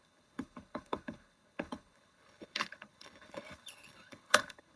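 Ink pad dabbed again and again onto a clear stamp held in the lid of a Mini Misti stamp positioning tool: a run of faint, quick taps. Just past four and a half seconds in comes a louder knock as the hinged lid is swung shut onto the paper.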